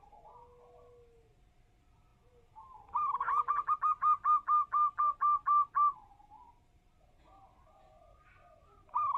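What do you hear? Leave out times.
Zebra dove (perkutut) cooing.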